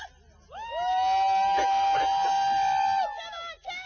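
Several voices join in one long, high, held cheer that starts about a second in and lasts about three seconds, the voices dropping out one after another near the end.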